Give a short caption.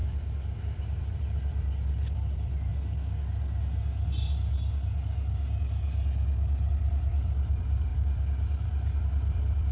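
Diesel locomotive approaching and passing close by: a steady low engine rumble that grows louder.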